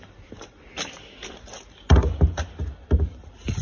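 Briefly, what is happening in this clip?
A cardboard box being handled.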